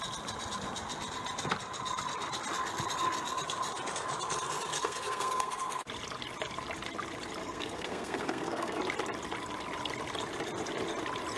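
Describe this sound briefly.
Accucraft Ruby live-steam garden-railway locomotive running: a steady hiss of steam with fast chuffing.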